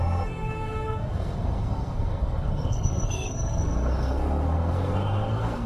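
Motorcycle engine running at low speed in dense city traffic, with vehicle horns honking several times: one near the start, a higher one about halfway, and more near the end.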